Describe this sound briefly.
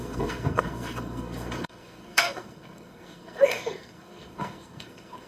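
Plates and a fork clinking.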